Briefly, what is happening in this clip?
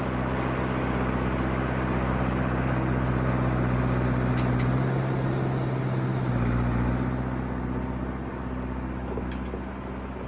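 Old crawler bulldozer's engine running steadily under load as the blade pushes snow.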